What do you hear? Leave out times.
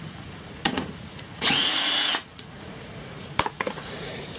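Cordless power driver buzzing out already-loosened crankcase cover bolts on a small Briggs & Stratton engine: four short bursts, each rising in pitch as the motor spins up, with small metal clicks between them as the bolts are taken off.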